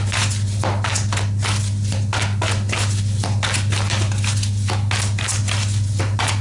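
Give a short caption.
A tarot deck being shuffled by hand: a long run of quick card clicks and flicks.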